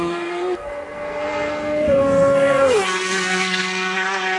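Racing motorcycle approaching flat out and passing close by, its engine note dropping sharply in pitch about two and a half seconds in, then holding a lower steady note as it speeds away. Before that, the fading lower note of a bike that has just gone by, cut off about half a second in.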